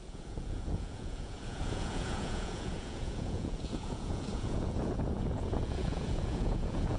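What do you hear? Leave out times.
Wind buffeting the microphone.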